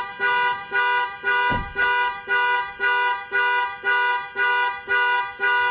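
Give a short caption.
Car alarm sounding through the vehicle's own horn.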